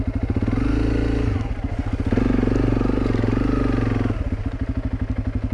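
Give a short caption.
Honda CRF300 Rally's single-cylinder engine running at a low, steady beat.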